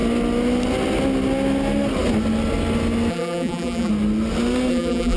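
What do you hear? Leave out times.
Supercharged BMW E30 race car engine under hard driving, heard from inside the stripped-out cabin: its pitch climbs repeatedly under acceleration and falls back as it shifts and slows for corners, over steady road and wind noise.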